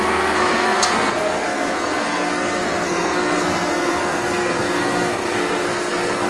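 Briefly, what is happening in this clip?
An engine running steadily under a rushing noise.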